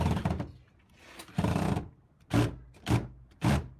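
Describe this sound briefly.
Power drill driving screws into a plywood board: one long run.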